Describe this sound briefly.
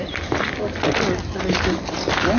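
Footsteps on a gravel path at a walking pace.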